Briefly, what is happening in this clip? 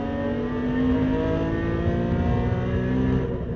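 Supercharged BMW E46 M3 straight-six engine at full throttle.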